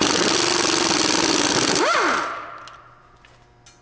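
Pneumatic impact wrench hammering on a truck's front axle nut for about two seconds, then a brief whine that rises and falls in pitch as the wrench spins down.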